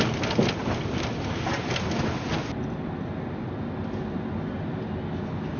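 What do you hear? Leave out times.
Steady low rumble of a vehicle running.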